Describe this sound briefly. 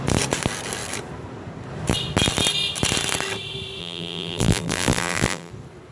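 Stick welding arc on thin square steel tube, crackling and spitting in four short bursts with quieter gaps between them, as the arc is struck and broken in turn.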